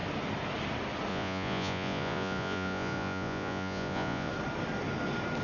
train, station, message pass sanitaire info covid 19 sncf
passenger
captation Zoom H4n
France métropolitaine, France, 28 November 2021